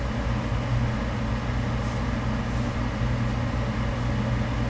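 Steady whirring hum of a running fan motor, with a strong low drone under an even hiss, unchanging throughout.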